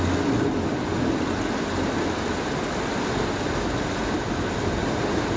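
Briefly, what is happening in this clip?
Class 155 diesel multiple unit's underfloor diesel engines running as the train moves slowly along the platform: a steady low drone over a constant hiss.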